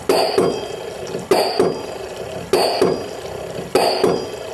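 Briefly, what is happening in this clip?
LM10 Microfluidizer's air-driven high-pressure pump running at 12,000 PSI, its plunger cycling.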